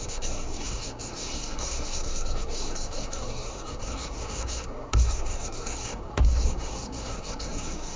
Sound effects > Objects / House appliances
A Crayola colored marker popping open it's top, writing and closing it's top.